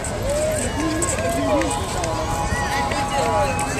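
Indistinct voices of people talking in a crowd, with no clear words, over a steady low background rumble.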